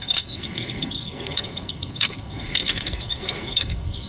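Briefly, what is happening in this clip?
Metal pipe clamps and bolts from the kit clinking and chinking together as they are handled and sorted, in a string of sharp separate clinks.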